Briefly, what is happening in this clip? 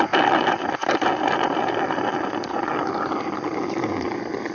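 Suction tube drawing honey out of the opened honey pots of an Itama stingless-bee nest.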